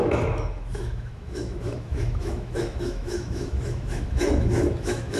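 Large yellow coloured lamp being twisted by hand into a porcelain screw lampholder: a quick run of short scraping rubs, about three a second, as it is turned in stroke by stroke.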